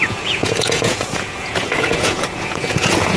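Ducklings pecking at a mirror and scrabbling in wood shavings and against a cardboard box: scattered light taps and scratches, with a few faint peeps near the start.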